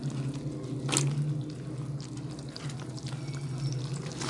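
Spiced tomato masala sizzling gently in oil in a nonstick wok, a faint crackle of small pops, with a couple of brief knocks as sliced eggplant goes into the pan, about a second in and again near the end.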